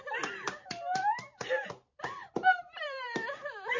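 High, wavering sobbing voices of people crying with joy, broken by a dozen or so scattered hand claps.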